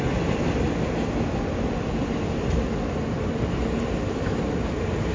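Steady running rumble of an R160 subway car travelling along the track, heard from inside the car.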